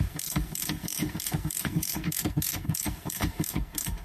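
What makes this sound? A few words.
screwdriver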